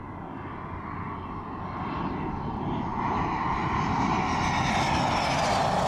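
A T-45 Goshawk jet trainer's turbofan engine, growing steadily louder as the jet approaches low over the runway. At the very end the whine starts to drop in pitch as the jet passes.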